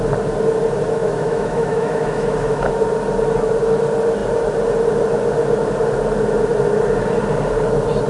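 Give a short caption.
Car driving, heard from inside the cabin: steady engine and road noise with a constant hum, and a few short knocks or rattles along the way.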